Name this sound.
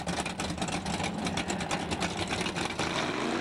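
race car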